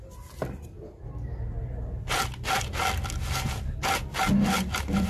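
Fried potato chips being tossed and shaken in a clay bowl to coat them with spices: a run of scraping, rattling strokes, several a second, starting about one and a half seconds in.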